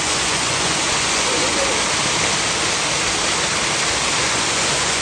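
Steady rushing background noise, even and unchanging, with a brief faint voice about one and a half seconds in.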